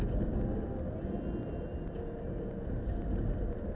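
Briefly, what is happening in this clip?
Steady low rumble of engine and tyre noise inside the cabin of a car driving at speed.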